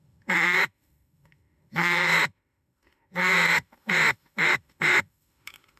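Duck call blown by a hunter: six loud quacks, two drawn-out ones followed by a quicker run of four shorter ones that drop in pitch at their ends. The calling is meant to coax circling ducks in to land.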